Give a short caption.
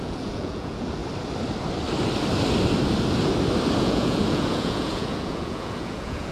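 Ocean surf breaking and washing up a sandy beach, swelling and easing in several slow surges, with wind buffeting the microphone.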